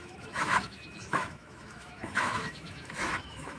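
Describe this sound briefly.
A hand kneading chopped spinach with gram flour, spices and a little water in a steel bowl to make a fritter batter.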